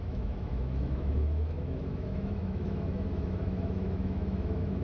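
Inside a moving 2012 New Flyer D40LFR diesel city bus: a steady low rumble from its Cummins ISL9 engine and drivetrain, mixed with road and tyre noise.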